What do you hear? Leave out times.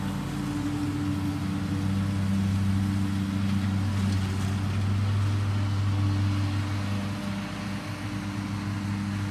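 Zero-turn riding mower's engine running steadily while mowing.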